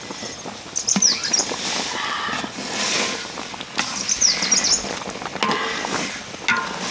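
A metal spatula knocking and scraping against a large pan of fish boiling in broth, with two sharp clanks near the end. Small birds chirp in short descending calls twice.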